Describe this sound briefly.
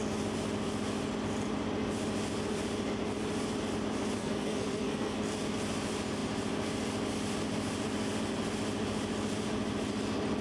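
Conveyors and feeders of a green chili pepper vision-sorting line running: a loud, steady machine hum over a noisy whir.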